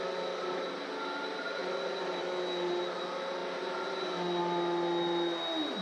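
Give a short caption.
Upright Hoover vacuum cleaner running on a rug, a steady motor hum with a high whine.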